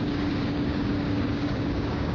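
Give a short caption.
Onboard sound of a sport motorcycle at speed: the engine holds a steady high note under heavy wind rush.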